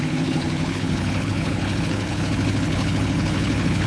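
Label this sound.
motorcycle engine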